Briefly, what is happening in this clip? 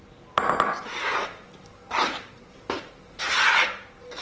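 A silicone spatula scraping around a plastic mixing bowl, stirring flour, eggs and water together for noodle dough.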